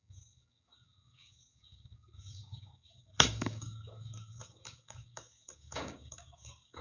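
Japanese spitz puppies' claws clicking and scrabbling on a glazed tile floor as they scamper. Mostly quiet at first, then about halfway in a sharp click followed by a quick run of taps.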